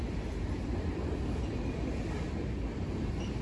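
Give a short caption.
Freight cars of a CSX mixed freight train rolling past close by: boxcars, covered hoppers and tank cars on steel wheels make a loud, steady rumble on the rails.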